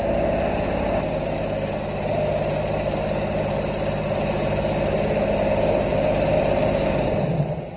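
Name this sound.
tram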